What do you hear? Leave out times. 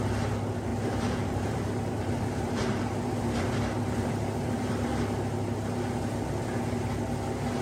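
Plastic film grinder running with a steady hum, its rotor blades cutting against the stationary blades, with irregular crackles as plastic film and bags are fed in and shredded.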